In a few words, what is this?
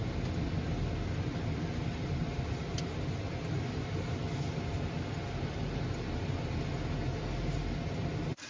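car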